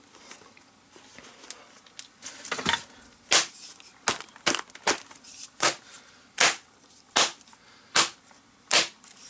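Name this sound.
glove repair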